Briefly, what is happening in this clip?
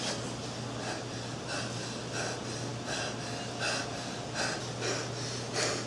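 A young man breathing in quick, uneven, panicky gasps, acting terrified of the height, over a steady low hum.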